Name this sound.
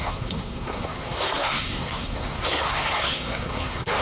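waves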